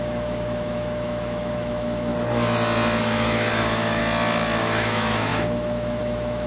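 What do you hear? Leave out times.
Bench buffer motor running with a steady hum while a carved wooden slingshot fork with a CA glue finish is held lightly to its spinning loose-leaf buffing wheel.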